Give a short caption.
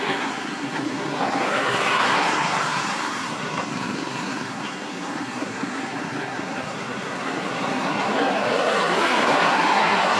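Road traffic going by.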